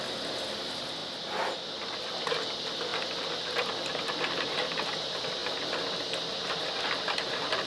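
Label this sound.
glass jar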